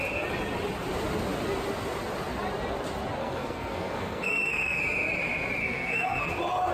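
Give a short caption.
Referee's whistle giving two long, steady blasts over crowd murmur in a pool hall.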